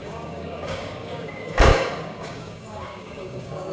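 Loaders changing the weight on a bench-press barbell: one loud clank of metal plates and collars about two seconds in, over background talk.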